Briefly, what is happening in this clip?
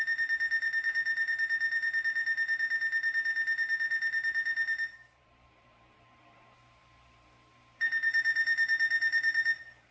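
Eton weather alert radio sounding its alarm for a received warning.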